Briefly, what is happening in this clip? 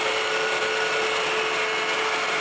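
Colchester Mascot lathe's headstock gearing and spindle running at about 1200 rpm with a large chuck fitted, a steady whine over even machine noise.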